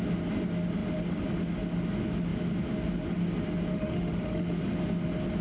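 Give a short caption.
Steady cabin noise inside a Boeing 737-800 taxiing, its CFM56-7B engines running at low taxi power, with a steady low hum and a fainter higher tone over it.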